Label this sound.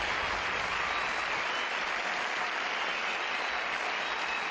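audience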